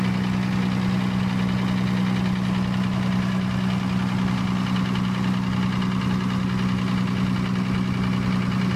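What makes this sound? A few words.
diesel generator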